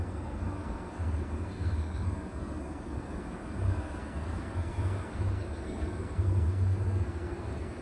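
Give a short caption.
Footsteps and rustling in dry bamboo and banana leaf litter over a low rumble.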